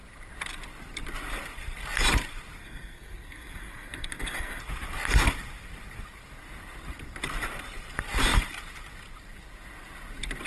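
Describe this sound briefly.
Double sculling boat rowed at a steady low stroke rate.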